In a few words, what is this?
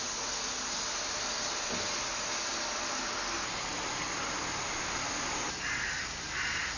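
crow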